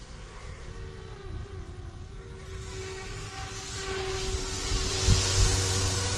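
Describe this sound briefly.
YU XIANG F06 EC135 RC helicopter flying, its motor and rotors giving a steady whine with a wavering pitch and a hiss.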